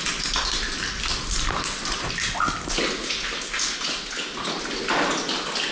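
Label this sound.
running water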